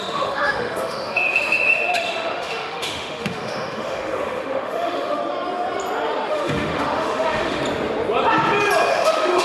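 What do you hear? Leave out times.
Basketball bouncing on a hardwood gym floor during a game, with spectators' voices echoing in a large gymnasium.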